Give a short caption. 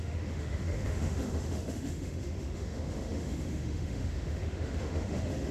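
Freight cars of a rocket booster train rolling past close by: a steady rumble and clatter of steel wheels on the rails, swelling and easing as each car goes by.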